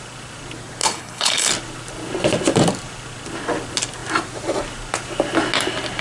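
RJ45 crimp tool's stripping blade clicking as the outer jacket of a Cat 5e cable is scored and pulled off, with a sharp click about half a second in and a quick cluster of clicks after it. The tool is set down on a cardboard box around two and a half seconds in, followed by light ticks of handling the cable end.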